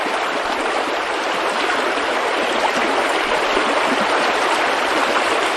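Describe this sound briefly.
Small stream pouring over rocks in a little cascade: a steady rush of splashing water.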